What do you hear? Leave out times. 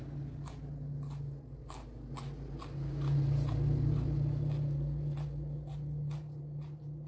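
Close-up chewing and biting of raw mature jengkol (dogfruit) beans.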